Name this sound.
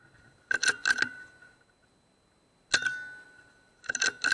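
air rifle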